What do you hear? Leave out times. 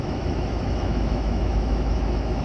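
Steady heavy-machinery din from a BEML 205-tonne mining dump truck's diesel engine running while a rope shovel loads coal into its body, with a deep, continuous low rumble.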